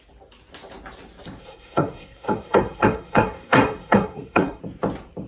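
A Jubilee clip (worm-drive hose clamp) being tightened with a hand driver over the rubber O-ring on a bagpipe chanter stock, clamping the bag's seal. After quiet handling, about a dozen short clicking strokes come at two to three a second, starting about one and a half seconds in.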